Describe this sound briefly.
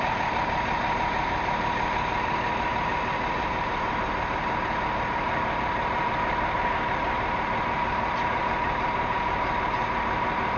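Fire ladder truck's diesel engine idling steadily.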